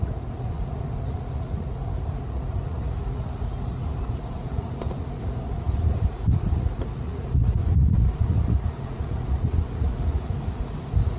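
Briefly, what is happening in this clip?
Wind rumbling on the microphone outdoors, steady and low.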